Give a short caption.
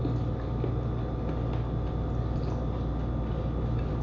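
Close-up eating sounds: wet chewing and squishy mouth noises from soft, sauce-coated seafood boil, with scattered sharp clicks and smacks. A steady low hum runs underneath.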